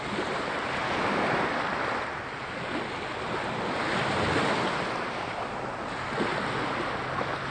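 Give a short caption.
Small waves lapping and washing up onto a sandy beach: a steady surf hiss.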